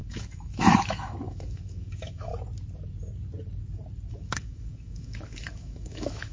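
Thick wet mangrove mud squelching and sucking as an arm is worked deep into a crab burrow: a louder slurp about half a second in, then small wet smacks and a sharp click near the middle.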